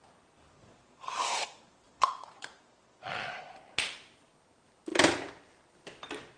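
A man breathing hard in short gasps and huffs, about five in a row, with a few sharp clicks between them.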